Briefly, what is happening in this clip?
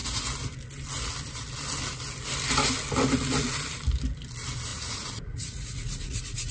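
Kitchen knife cutting through boiled pork on a wooden cutting board.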